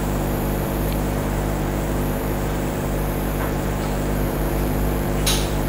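Steady electrical mains hum with a stack of overtones under the recording, and one short faint click about five seconds in.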